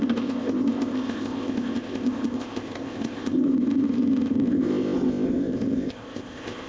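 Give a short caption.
KTM enduro motorcycle engine under the rider, the throttle opened and closed again and again.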